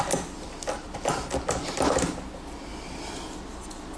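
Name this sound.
tool handling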